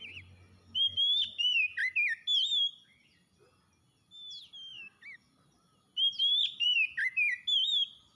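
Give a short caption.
Male oriental magpie-robin singing.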